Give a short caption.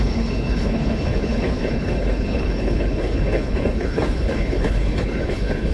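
A BNSF freight train's cars rolling past a grade crossing: a steady loud rumble and rattle with wheels clacking over the rails, under a continuous high ringing from the crossing signal.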